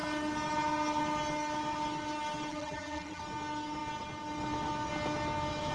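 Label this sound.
train horn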